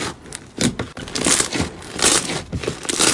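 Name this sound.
slime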